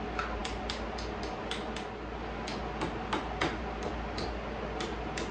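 Small hammer tapping lightly and irregularly on a knife handle clamped in a bench vise, about fifteen sharp metallic taps with a brief pause partway through, setting the copper handle pins through the scales.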